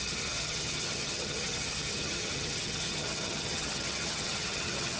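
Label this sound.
room ambience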